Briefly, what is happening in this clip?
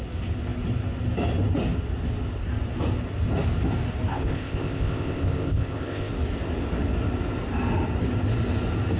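Tobu 8000 series electric train running along the line, heard from inside the front car: a steady low rumble that grows slowly louder, with a few paired wheel clicks over rail joints.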